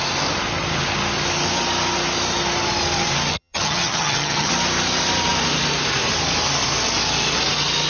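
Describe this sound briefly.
Sawmill machinery, including a Wood-Mizer twin-blade edger, running steadily as boards are fed through: a constant engine drone with a wavering saw whine over it.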